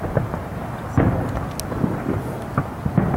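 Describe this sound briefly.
Aerial fireworks shells bursting.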